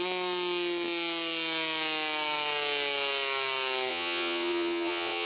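Thunderbolt 1000A civil defense siren's chopper assembly running with its motor, the spinning chopper giving a loud siren-like wail with a hiss above it. The pitch jumps up right at the start, then sags slowly over the rest.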